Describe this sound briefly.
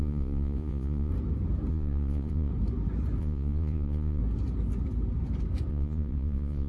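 Cabin noise of an Airbus A320neo rolling out on the runway after touchdown, ground spoilers raised: a loud, steady low rumble from the wheels and engines.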